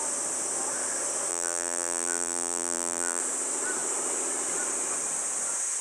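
A steady, high-pitched insect chorus drones without a break. Faint short chirps repeat about once a second over it, and a low murmur underneath drops away about six seconds in.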